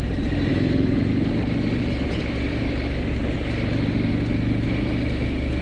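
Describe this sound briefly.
Triumph Scrambler 900's parallel-twin engine running steadily at cruising speed, with a low rumble mixed with wind and road rush heard from the bike.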